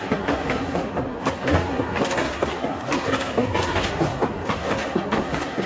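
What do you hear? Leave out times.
Train running along the track: a steady rumble with a continual rhythmic clickety-clack of wheels over rail joints.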